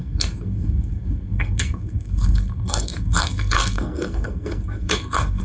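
Close chewing and biting of crispy pata (deep-fried pork knuckle), with sharp crunches of the crackling skin every second or so.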